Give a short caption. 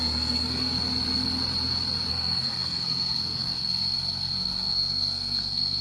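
Diesel engine of a Mitsubishi HDL136PS self-loader truck running as the truck drives away, its rumble slowly fading. A steady high whine runs throughout.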